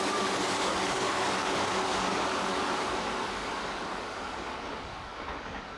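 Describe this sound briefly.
Tobu 8000 series electric train running through a station at speed.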